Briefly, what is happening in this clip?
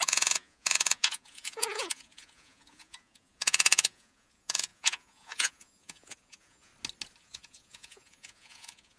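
Hand tools being worked and handled at a woodworking bench: bursts of scraping and knocking with metallic clinks.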